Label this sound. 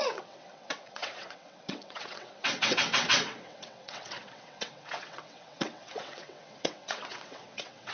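water bottle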